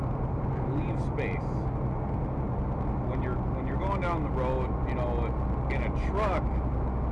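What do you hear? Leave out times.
Steady low drone of a semi truck's engine and road noise heard inside the moving cab.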